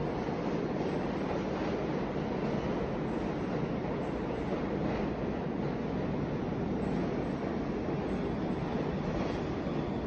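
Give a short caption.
New York City subway train pulling into an underground station and slowing along the platform: a steady, loud rumble of steel wheels on the rails.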